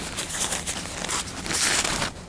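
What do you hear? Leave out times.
Fabric rustling and crinkling as an angler's unhooking mat is pulled out and spread on the ground.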